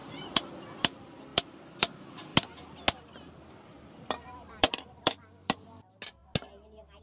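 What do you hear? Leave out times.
Hand hammer forging red-hot pipe steel on a round steel post anvil.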